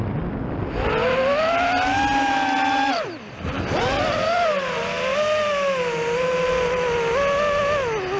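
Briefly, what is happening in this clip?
FPV freestyle quadcopter's motors and propellers whining.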